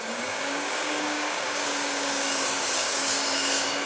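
Electric mitre saw running with a steady motor whine, its blade cutting through a laminate-faced chipboard strip from about two seconds in until shortly before the end, when the cut finishes.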